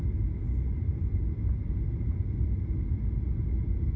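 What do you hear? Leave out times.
Steady cabin noise inside a jet airliner descending on final approach: a constant low rumble of engines and airflow, with a steady high tone running over it.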